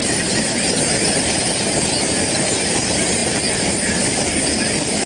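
Cacophony of a crowded roosting colony of about 10,000 Egyptian fruit bats, many calls overlapping into one dense din, with a momentary break about five seconds in.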